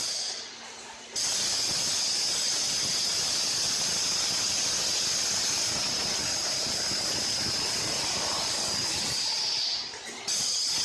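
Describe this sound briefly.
Corded electric demolition hammer chiseling floor tile off a concrete slab.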